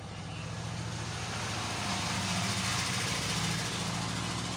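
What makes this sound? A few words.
vehicle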